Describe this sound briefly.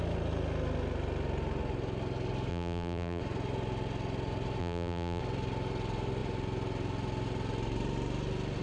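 Coleman CT200U minibike's small single-cylinder engine running with nobody on the throttle, which is stuck open.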